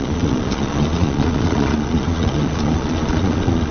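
MD-80 takeoff roll heard in the cockpit: the rear-mounted Pratt & Whitney JT8D engines at takeoff thrust and the gear rolling on the runway make a loud, steady low rumble. A few faint knocks come through it.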